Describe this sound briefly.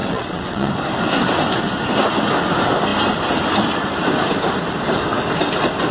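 Pakistan Railways Tezgam express passenger coaches rolling past close by: a steady rumble with wheels clicking over the rail joints.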